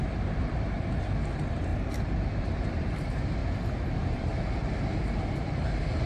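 Steady low rumble of city background noise by the river, with distant traffic, level throughout.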